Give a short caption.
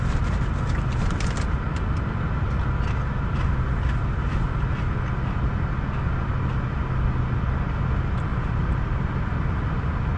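Car driving on a road.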